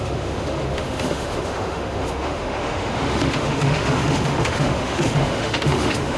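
Heavy goods truck running at low speed, its engine a steady low rumble. About halfway through, a run of repeated knocks and rattles joins it, roughly four a second.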